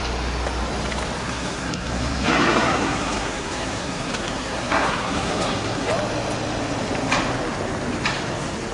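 Outdoor background noise with wind buffeting the microphone, a louder rush of noise about two seconds in, and a few light clicks later on.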